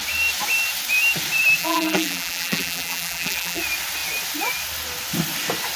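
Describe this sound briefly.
Meat sizzling on a hot metal griddle while a metal spoon stirs and scrapes it, with frequent short clinks. A bird sings short runs of high chirps in the background several times.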